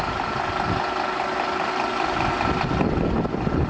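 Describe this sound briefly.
Diesel engine of a Scania fire engine running steadily at idle, with some steady tones over it.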